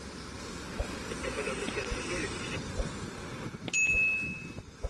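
Steady airport ramp noise with low wind thumps on the microphone. Faint voices come in about one and a half seconds in, and a short high beep sounds about four seconds in.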